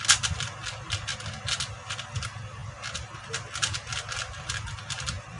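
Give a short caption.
QiYi 4x4 speedcube being turned fast by hand: the plastic layers click and clack in rapid bursts, with short pauses between them.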